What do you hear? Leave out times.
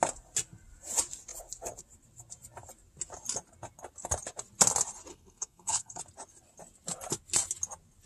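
Kittens scrabbling about on the booth floor: irregular scratches, patters and light clicks of claws on the surface, with paper and cardboard rustling as they paw at it.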